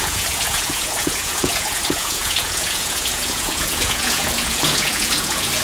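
Water trickling steadily from a garden hose into a spa tub being filled, with a few faint clicks in the first couple of seconds and a brief low voice near the end.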